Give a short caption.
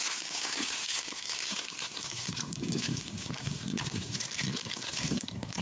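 Wood fire crackling under a clay cooking pot, with a plastic bag rustling as salt is tipped into the pot.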